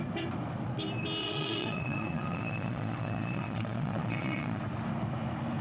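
Steady street traffic noise with several short vehicle horn toots and one longer thin horn-like tone in the middle.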